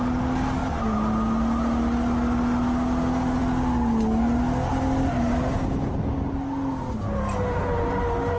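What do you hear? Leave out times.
BMW E36 328is's M52 inline-six heard from inside the cabin, idling.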